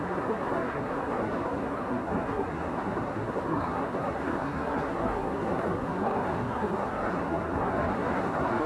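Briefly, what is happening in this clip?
Steady wind noise on the microphone mixed with choppy water lapping against a small skiff's hull.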